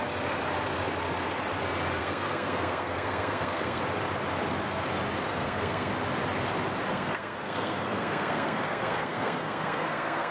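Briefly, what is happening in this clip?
Steady heavy diesel engine noise from demolition excavators at work, mixed with trucks passing close by.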